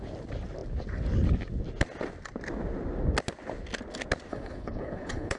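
Footsteps crunching through snow, then several shotgun shots fired in quick succession, the first about two seconds in and the last near the end.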